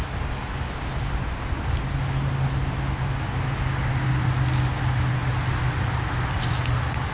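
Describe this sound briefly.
Road vehicle running.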